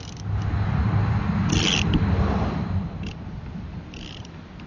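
DeWalt ratchet clicking in four short bursts, loudest about two seconds in, as it turns a puller against a rear wiper arm seized by corrosion onto its pivot shaft. A low rubbing rumble from the tool working runs under the clicks.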